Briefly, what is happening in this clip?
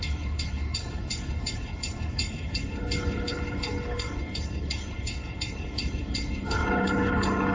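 Grade-crossing bell ringing in a fast, steady rhythm over wind rumble on the microphone.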